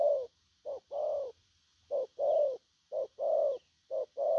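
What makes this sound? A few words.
dove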